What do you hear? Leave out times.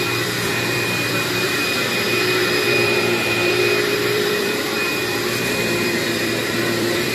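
Upright vacuum cleaner running steadily while pushed back and forth over carpet, its motor tone shifting slightly in pitch now and then as it moves.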